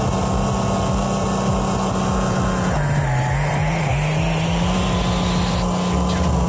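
Axial SCX10 RC crawler's electric motor and geared drivetrain whining as it drives, heard from a camera mounted in the cab. A whine climbs steadily in pitch over about five seconds as the truck speeds up, with a brief dip about three seconds in.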